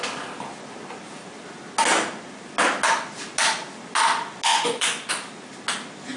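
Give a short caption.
Table tennis ball bouncing on the table, its bounces coming faster and fainter as it settles.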